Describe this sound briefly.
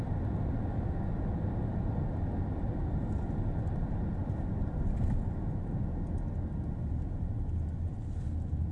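Steady low road and engine rumble inside a moving car.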